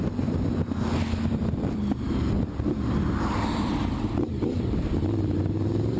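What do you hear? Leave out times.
Honda VFR750's V4 engine running at road speed under heavy wind rush on the microphone.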